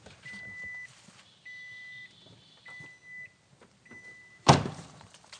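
A pickup truck's door-open warning chime beeping, a steady high tone repeating about once every 1.2 seconds. Just under five seconds in, a door slams shut with a loud thunk and the chime stops at that moment.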